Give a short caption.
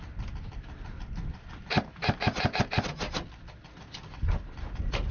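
Airsoft guns firing.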